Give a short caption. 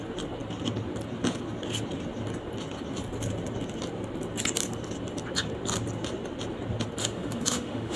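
Close-miked eating by hand.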